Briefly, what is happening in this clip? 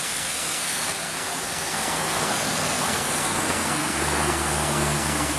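Steady rushing of a waterfall.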